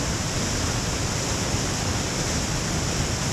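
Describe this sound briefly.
Moonlight Falls, a waterfall sliding down a granite face and splashing into the pool at its foot: a steady, unbroken rush of falling water.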